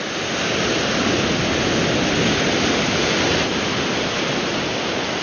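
Ocean surf washing up a sandy beach: a steady rush of broken waves swirling through the shallows, growing a little louder about half a second in and then easing off slowly.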